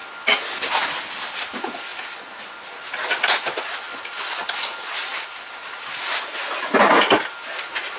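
Handling sounds of wooden seat boards and a steel bar clamp: scattered light knocks and clicks, with a louder clatter of a few quick knocks about six and a half seconds in as the clamp is set across the chair seat.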